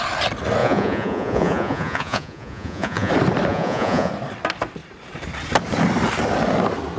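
Skateboard rolling back and forth on a wooden mini ramp, the wheel noise swelling and fading with each pass up and down the transitions. Several sharp clacks of the board striking the ramp cut in along the way.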